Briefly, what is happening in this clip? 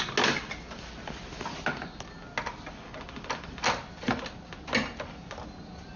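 Scattered clicks and knocks of hard plastic toys: a toy drill and toy car clacking against a plastic toy workbench as they are handled.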